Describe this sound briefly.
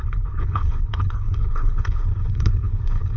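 Wind buffeting the microphone of a camera mounted at the masthead of a small sailing dinghy: a steady low rumble with frequent short knocks and rattles.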